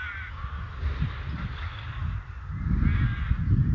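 Bird calls: a short harsh call right at the start and another around three seconds in, over a low, uneven rumble.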